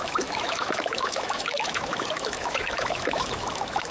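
Water trickling and splashing lightly, with irregular small plinks and gurgles.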